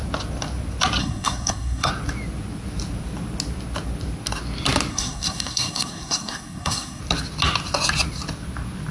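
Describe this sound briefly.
Irregular sharp clicks and taps from a 2.5-inch drive and its bracket being handled in an HP ProBook 430 G3 laptop's drive bay.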